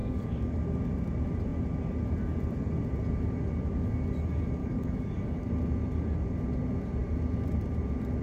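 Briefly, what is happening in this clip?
Jet airliner cabin noise on descent to land: a steady, loud rumble of the engines and rushing air, with a thin, steady high tone running through it.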